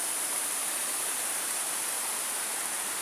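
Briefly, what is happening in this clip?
Mountain waterfall pouring over rocks into a pool: a steady, unbroken rush of falling water.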